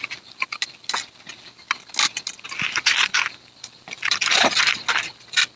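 Two dogs scuffling on a raised canvas dog cot: faint, irregular scrapes, rustles and crunches of paws and bodies on the fabric, with a louder burst of scraping about two-thirds of the way through.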